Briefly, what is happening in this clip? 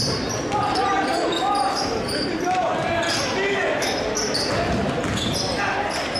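Basketball being dribbled and players' shoes on the hardwood court of a gym during a game. Voices of players and spectators echo through the large hall, with many short, sharp high chirps scattered throughout.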